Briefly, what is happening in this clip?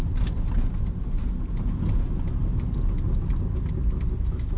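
Cabin sound of a 2001 Honda Capa's 1.5-litre engine with CVT automatic.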